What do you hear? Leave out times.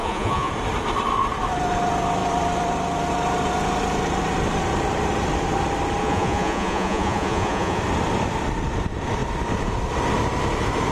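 A 270 cc four-stroke go-kart engine running hard from the driver's seat.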